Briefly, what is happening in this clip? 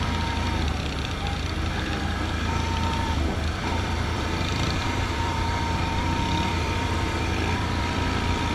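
ATV engine running steadily at riding speed.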